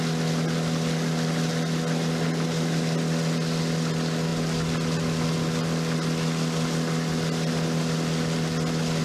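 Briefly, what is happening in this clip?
Outboard motor of a small fishing boat running at a steady cruising speed: a constant hum with wind and water rush.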